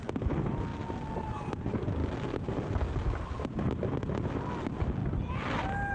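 Aerial firework shells bursting overhead: an irregular string of sharp bangs, roughly two a second, over a low rumble, with crackling bursts.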